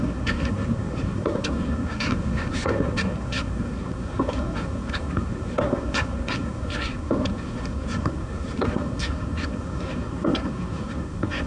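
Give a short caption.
Tennis rally on a hard court.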